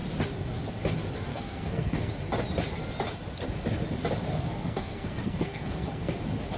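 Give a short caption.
MEMU electric multiple-unit train passing close by, a steady rumble of its coaches with wheels clicking over the rail joints.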